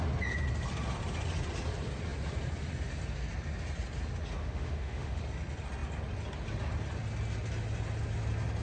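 Low, steady rumble of a freight train, with a faint engine hum for about two seconds past the middle.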